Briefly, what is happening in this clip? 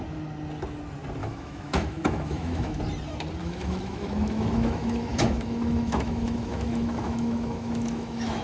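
Pac-Tech rear-loader garbage truck at work: the diesel engine runs steadily while the hydraulic cart tipper lifts and dumps wheeled carts with repeated bangs and knocks.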